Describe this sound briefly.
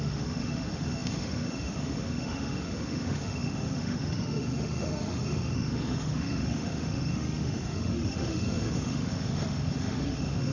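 Steady outdoor background: a constant low rumble like a distant engine, with indistinct voices and a thin, steady high-pitched tone running under it.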